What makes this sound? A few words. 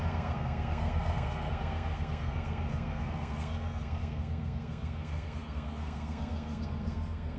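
cat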